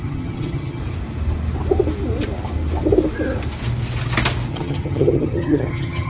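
Domestic pigeons cooing, with short low coos about one and a half, two and a half and five seconds in. A few sharp clicks and a low steady hum run beneath them.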